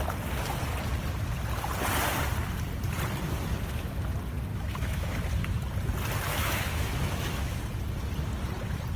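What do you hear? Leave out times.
Small lake waves lapping and splashing against shoreline rocks, with a steady low wind rumble on the microphone.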